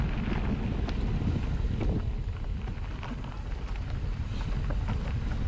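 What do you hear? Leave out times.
Wind rushing over a GoPro's microphone on a mountain-bike ride, a steady deep buffeting, with scattered short clicks and knocks from the bike on rough ground.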